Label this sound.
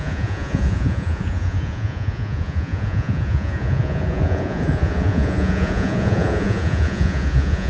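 traffic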